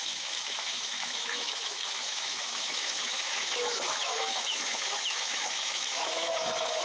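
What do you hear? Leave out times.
Sea bass pieces deep-frying in hot oil in a wok, a steady sizzle.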